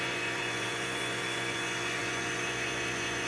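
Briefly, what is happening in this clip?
Tuxing PCP high-pressure air compressor running, a loud, steady motor and pump hum at a constant pitch. It is running without building pressure, because a part that had not been secured had popped out.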